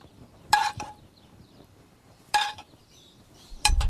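Metal spoon clinking against the dishes while serving cubes of seared tuna: three sharp clinks with a short ring, the last one doubled. A low rumble starts near the end.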